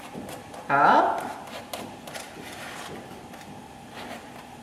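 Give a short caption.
Table knife scraping and lightly clicking against a ribbed aluminium ramekin while mashed potato is spread smooth, in faint scattered clicks.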